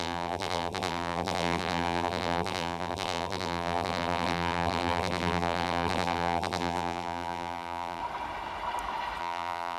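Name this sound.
passing train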